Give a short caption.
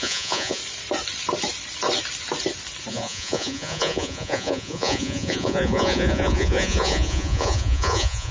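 Chopped onions sizzling in oil in a metal wok over a wood fire, stirred with a metal ladle that clinks and scrapes against the pan many times.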